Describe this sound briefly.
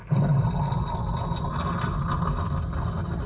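Water rushing into the tub of an LG top-loading washing machine, heard from inside the tub.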